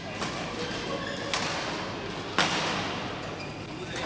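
Sharp hits of badminton play, most likely racket on shuttle, echoing in a large hall: a light one near the start, another about one and a half seconds in, and the loudest about two and a half seconds in.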